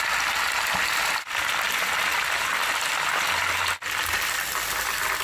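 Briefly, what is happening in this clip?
Whole grouper frying in hot oil.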